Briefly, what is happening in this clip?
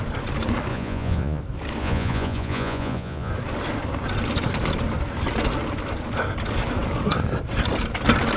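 Trek Marlin 6 hardtail mountain bike ridden fast downhill over rough trail with its coil-sprung fork locked out, so it rides rigid: the frame and parts rattle and clatter with many sharp knocks over the bumps. Under this is a steady rush of wind and tyre noise.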